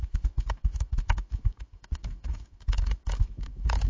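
Computer keyboard typing: a quick, uneven run of key clicks.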